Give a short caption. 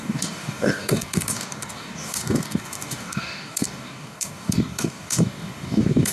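Typing on a computer keyboard: uneven runs of key clicks with short pauses between them.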